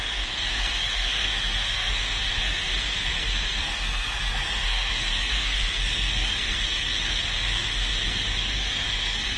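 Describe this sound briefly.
Motorcycle under way: steady wind rush on the microphone over the low rumble of the engine and road.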